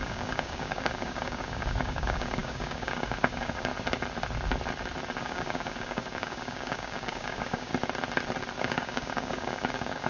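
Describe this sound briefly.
Steady rain hiss with scattered faint crackles and soft low rumbles that swell and fade several times.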